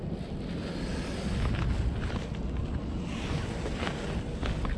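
Wind rumbling on the microphone, with a few faint light clicks.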